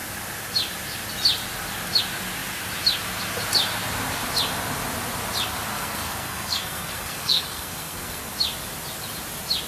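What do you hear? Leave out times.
A bird chirping over and over.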